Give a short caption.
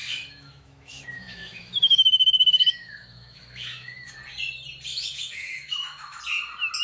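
Common iora (cipoh/sirtu) singing.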